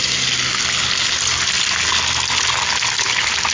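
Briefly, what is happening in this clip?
Eggs frying in bacon grease in a skillet on a camp stove.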